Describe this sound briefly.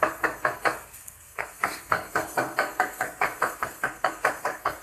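Chopped chicken offal and skin sizzling as they are dry-fried in an aluminium wok on an electric pan.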